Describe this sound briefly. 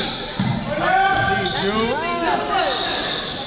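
Indoor basketball game in a large echoing gym: a basketball bouncing on the hardwood court in repeated thuds, sneakers squeaking, and players' voices calling out across the hall.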